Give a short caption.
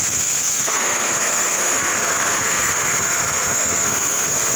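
Wanlong granite cutting machine's large diamond circular saw blade running through a granite block under a water-cooling spray: a steady, rushing hiss of blade and water with a constant high-pitched edge.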